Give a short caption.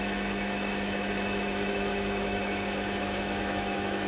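Hictop AL13-310 3D printer's stepper motors running as the gantry lowers the print head toward the bed to begin manual bed leveling.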